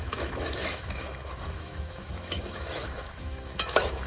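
A spoon stirring brown stew of meat and vegetables in a black pot over a wood fire, the food sizzling as it is turned. A couple of sharp clicks sound near the end.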